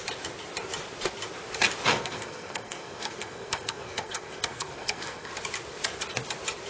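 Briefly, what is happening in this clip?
A bare 1910s Junghans wall-clock movement ticking rapidly and steadily, with a few louder clicks and knocks from the mechanism scattered among the ticks.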